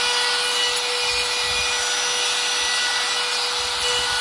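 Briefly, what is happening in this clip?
Electric router running at constant speed with its bit cutting a hinge mortise in a wooden door edge through a plastic hinge template.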